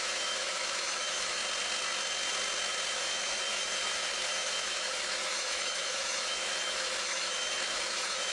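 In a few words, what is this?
power tool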